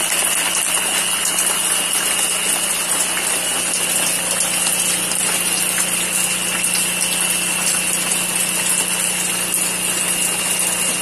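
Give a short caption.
Water pouring from a pipe into a rack of aquarium tanks and splashing, over the steady hum of an electric water pump. The sound is even throughout.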